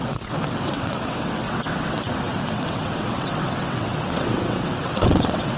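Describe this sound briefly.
Small woodland birds, a nuthatch and a coal tit, at seed on a wooden plank.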